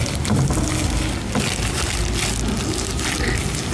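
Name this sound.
spoon scraping pan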